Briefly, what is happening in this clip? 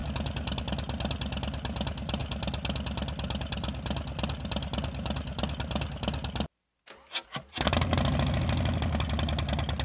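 A Harley-Davidson Milwaukee-Eight 114 V-twin with a Stage III kit idles through Vance & Hines Twin Slash slip-on mufflers.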